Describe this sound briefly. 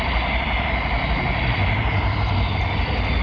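Steady rolling rumble and rattle of an HO scale model train on its track, picked up by a camera riding on a flatcar pushed by the locomotive.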